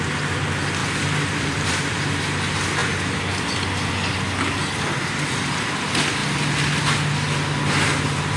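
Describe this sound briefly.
Diesel excavator engine running at a steady drone under outdoor background noise, with no clear strikes or crashes.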